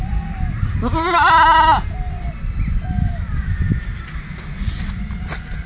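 Goat bleating once, a single wavering call about a second long, starting about half a second in.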